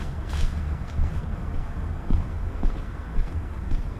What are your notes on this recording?
round walk in the city park near midnight with full moon rising, variety of fallen leaves, shout, fluid ambiance with rivulets due to intense rainy day - part 2